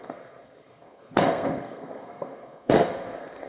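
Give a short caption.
Fireworks going off.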